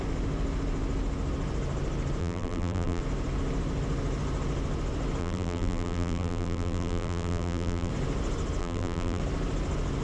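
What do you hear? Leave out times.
Helicopter in steady flight: a loud, unchanging drone of rotor and engine with a few steady humming tones over a heavy low rumble.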